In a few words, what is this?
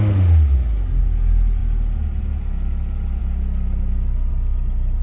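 car engine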